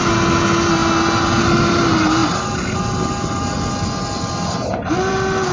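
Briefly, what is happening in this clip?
Electric motors of a Huina remote-control excavator whining as the boom, arm and bucket move through soil, in short pitched tones that start, hold and glide up or down as each function is worked.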